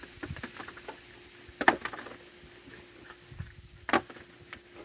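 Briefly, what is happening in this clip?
Peanuts tossed onto a wooden deck, landing with sharp clicks.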